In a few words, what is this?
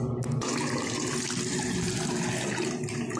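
sink faucet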